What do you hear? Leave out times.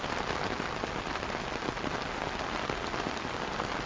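Light rain falling steadily on a clear plastic umbrella canopy: a dense, even spatter of small drop ticks with no let-up.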